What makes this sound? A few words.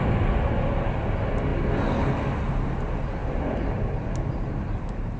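engine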